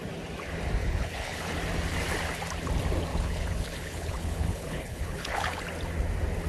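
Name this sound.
waves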